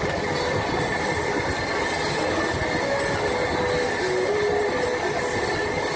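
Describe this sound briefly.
Steady, loud rushing of a table-grill extraction hood and restaurant ventilation, with a faint even hum of tones running through it.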